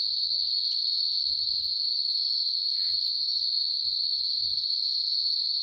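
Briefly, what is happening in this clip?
Steady night insect chorus: a continuous, even, high-pitched sound with no break.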